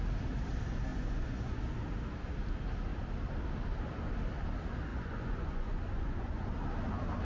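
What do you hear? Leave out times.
City street traffic.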